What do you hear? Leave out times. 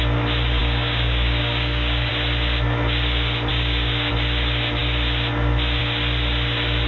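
Spray-painting gear running: a paint spray gun's even air hiss over the steady low hum of a motor. The hiss dips briefly several times, as if the gun's trigger is let off between passes.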